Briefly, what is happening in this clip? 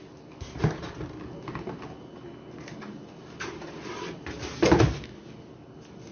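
Bubble wrap and cardboard rustling and crinkling as a wrapped package is handled and lifted from its shipping box.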